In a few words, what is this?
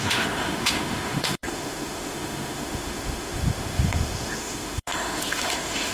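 mortar and pestle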